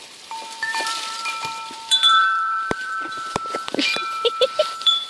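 Wind chimes ringing: several clear notes of different pitch sound one after another, each ringing on for a second or more, with a few sharp clicks between them.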